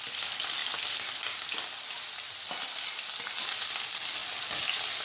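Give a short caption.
Freshly added chopped onions sizzling in hot oil in a kadhai: a steady, loud sizzle with faint crackles of spattering oil.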